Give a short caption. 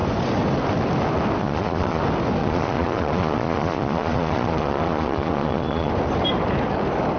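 Steady rush of wind on the microphone of a moving motorbike, with the bike's engine and road noise running beneath it.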